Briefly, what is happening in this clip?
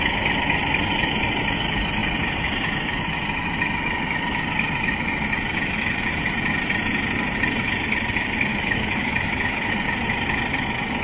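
Model Class 24 diesel locomotive running along the track, heard from a camera riding on it.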